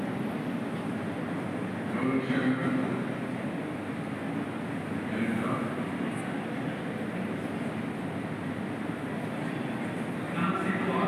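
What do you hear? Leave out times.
Indistinct speech over a microphone and loudspeakers, in a few short phrases, over a steady rumbling din of a large hall.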